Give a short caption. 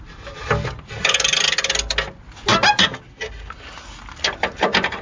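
Socket ratchet clicking in short runs as a large nut is wound off a suspension arm bolt.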